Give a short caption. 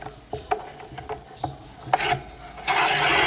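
Sliding-blade paper trimmer cutting through a sheet of collaged paper.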